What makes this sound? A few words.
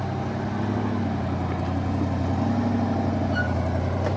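buggy engine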